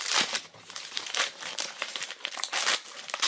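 A thin, crinkly pink wrapper being pulled and peeled off a small toy doll: a continuous run of quick, irregular crinkles and rustles.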